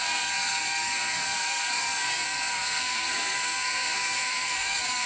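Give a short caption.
Small FPV drone's brushless motors and propellers whining steadily in flight, picked up by the camera mounted on the drone itself.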